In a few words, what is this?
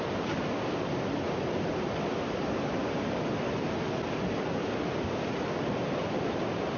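floodwater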